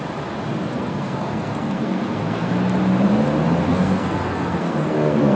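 A motor vehicle's engine running close by, growing gradually louder over the few seconds.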